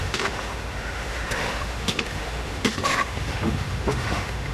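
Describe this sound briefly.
Food sizzling in a wok while a metal spatula is stirred through it, scraping and clinking against the pan again and again at an uneven pace.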